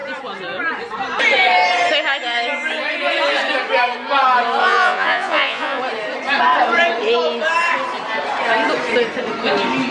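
Group chatter: several women talking over one another at a table in a restaurant dining room, no single voice standing out.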